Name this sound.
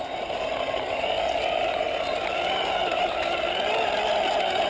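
RC car motor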